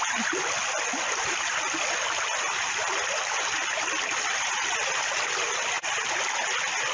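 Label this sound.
stream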